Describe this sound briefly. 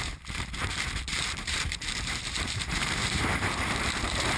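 Gale-force mountain wind blowing across a GoPro's microphone.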